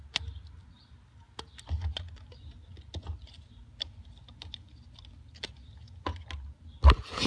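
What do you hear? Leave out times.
Scattered light plastic clicks and taps from a car's headlight wiring harness connectors and plastic headlight parts being handled, over a low rumble.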